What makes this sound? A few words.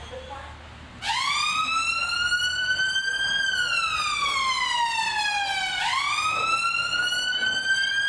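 siren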